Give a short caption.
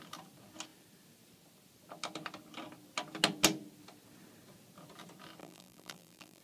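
Irregular plastic clicks and scrapes of a part being pushed and wiggled against its socket in a fire alarm control panel. The part will not seat.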